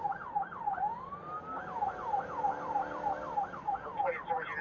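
Police patrol car siren running, heard from inside the car's cabin. It cycles rapidly at about three sweeps a second, with one slow rising wail about a second in before the fast cycling resumes.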